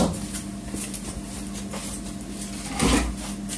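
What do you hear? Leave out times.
Scattered clicks and knocks of hand work on a desktop computer's steel case, with a few short bursts of a power drill driving screws.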